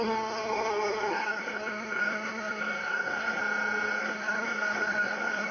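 CNC mill-turn machine running, a steady whine of several tones that dips slightly in pitch early on and shifts to a different set of tones about a second in.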